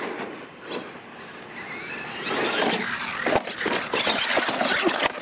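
R/C monster truck running on a dirt course, its tyres scrabbling and throwing dirt. It gets louder about halfway through, with a sharp knock near three and a half seconds in as the truck tips and rolls over. Close scraping and rustling follow.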